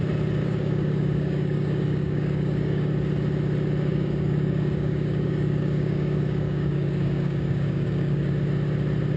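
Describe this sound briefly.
North American Harvard II's Pratt & Whitney R-1340 Wasp radial engine and propeller droning steadily in flight, heard from inside the cockpit.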